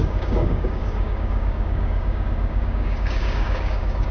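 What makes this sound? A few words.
truck engine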